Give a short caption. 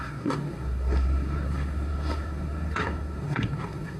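Close-miked chewing and biting of crispy pata, deep-fried pork knuckle.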